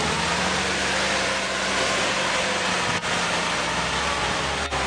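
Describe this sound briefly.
UAZ off-road vehicle engines running under load as they plough through deep mud and water.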